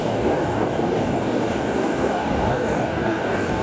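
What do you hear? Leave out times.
JR East E233-7000 series electric commuter train arriving at an enclosed station platform and slowing, its wheels and running gear echoing off the platform structure.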